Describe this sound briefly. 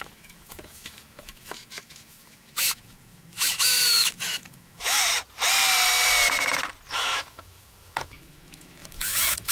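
Cordless drill driving screws into wooden boards.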